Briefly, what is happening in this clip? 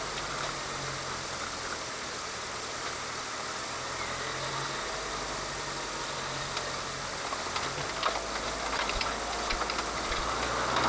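A 4x4's engine running at low speed off-road, heard from inside the cab.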